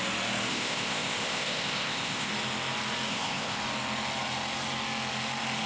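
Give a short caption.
Competition pulling tractor's engine running loud and fairly steady, its pitch wavering slightly.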